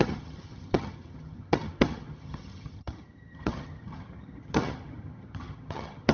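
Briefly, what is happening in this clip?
Fireworks display.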